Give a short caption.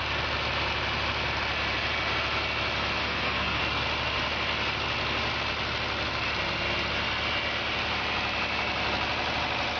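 A 1968 John Deere 4020 tractor's 6.6-litre six-cylinder diesel engine running steadily.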